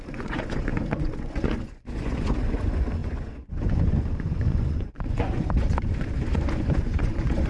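Wind buffeting an action camera's microphone while a mountain bike descends a rocky trail, with tyres crunching over stones and the bike rattling. The sound drops out for a moment about four times.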